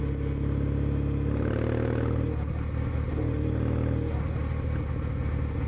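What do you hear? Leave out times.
Kawasaki W650's air-cooled parallel-twin engine running under way through a POSH W1 aftermarket full exhaust, its pitch stepping down and climbing back up several times as the engine speed changes.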